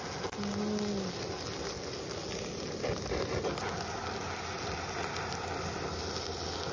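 Handheld butane torch hissing steadily as its flame is played into the charcoal under a grill, with food sizzling and crackling on the grate.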